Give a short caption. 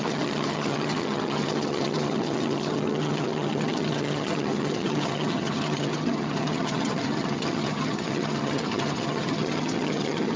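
Automatic car wash heard from inside the car.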